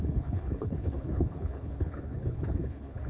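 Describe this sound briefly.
Outboard motor running steadily.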